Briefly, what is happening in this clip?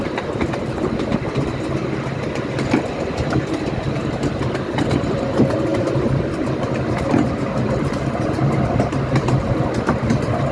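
Miniature railway train running along the track, heard from on board: a steady rumble of wheels on rail with frequent small clicks and knocks.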